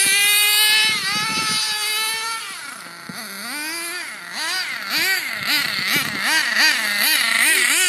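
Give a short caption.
Nitro engine of a Redcat Aftershock 3.5 RC buggy, revving hard, its high whine rising and falling over and over with the throttle.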